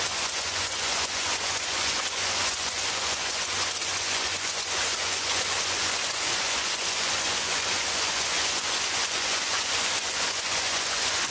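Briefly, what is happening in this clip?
Heavy rain falling steadily, a dense, even hiss with no breaks, over a faint low rumble.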